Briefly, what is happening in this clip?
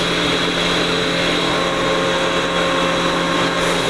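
Industrial rotary screw air compressor running steadily: a loud, constant machine hum with several steady tones over an even hiss.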